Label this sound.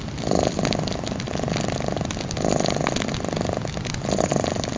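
cat purr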